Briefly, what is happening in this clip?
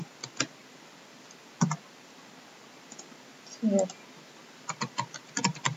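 Computer keyboard keystrokes.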